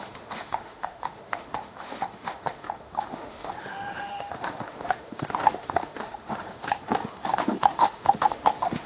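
Horses' hooves clip-clopping on a tarmac lane as several mounted horses pass close by, the strikes growing louder and quicker in the second half. A brief high pitched note sounds about three and a half seconds in.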